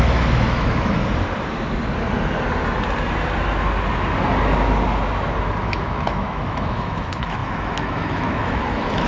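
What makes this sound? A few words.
vehicle engine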